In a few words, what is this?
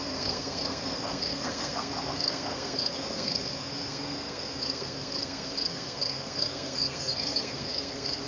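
cricket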